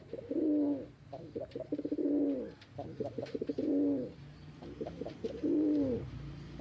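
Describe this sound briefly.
Domestic pigeon cooing.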